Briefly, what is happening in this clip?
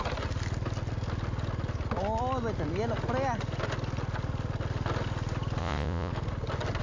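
Small Honda step-through motorbike engine running steadily while ridden, with wind and rough-ground rattle on the microphone as it crosses rice-field stubble.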